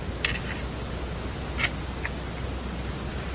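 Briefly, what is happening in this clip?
Steady, high-pitched buzz of an insect chorus, unbroken throughout.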